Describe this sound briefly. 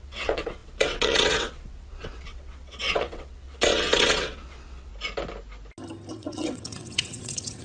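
A steel pet food bowl clattering against a wooden floor in a few separate knocks.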